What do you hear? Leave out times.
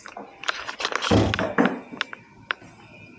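Indoor handling noises.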